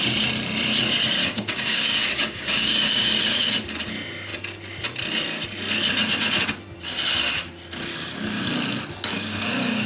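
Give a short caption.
Wood lathe running with a steady motor hum while a tool is held to the spinning wood.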